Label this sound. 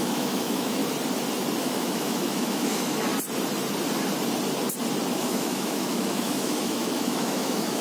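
diaphragm pump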